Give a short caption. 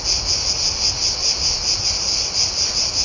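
Dense, high-pitched insect chorus, trilling steadily with a fast pulse.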